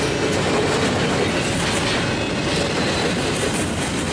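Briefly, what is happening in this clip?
Empty double-stack well cars of a Norfolk Southern freight train rolling past close by: a steady rumble of steel wheels with clickety-clack over the rail joints.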